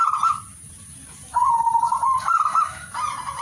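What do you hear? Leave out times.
Zebra dove (perkutut) cooing.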